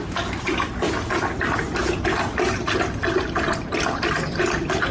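Young Kangal dog lapping water from a bucket, a quick, even run of wet laps, about three to four a second.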